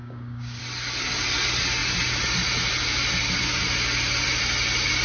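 A steady, strong hiss of rushing air, like compressed air, starts about half a second in and builds to full strength. A low, steady machine hum runs beneath it.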